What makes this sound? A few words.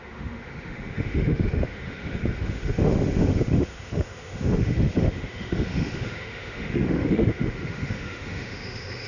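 passenger train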